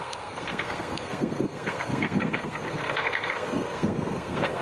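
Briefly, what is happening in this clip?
Mack snowplow truck approaching and passing.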